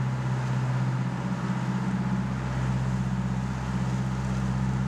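A sportfishing boat's engine running with a steady low drone, with wind and water rushing over it.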